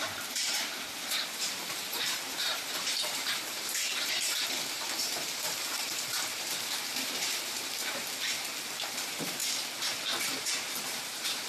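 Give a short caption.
Rain falling steadily, with many irregular sharp taps of drops landing close by.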